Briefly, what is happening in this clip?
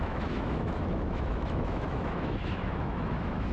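Wind buffeting an action camera's microphone in a steady low rumble while a snowboard runs over hard, icy groomed snow.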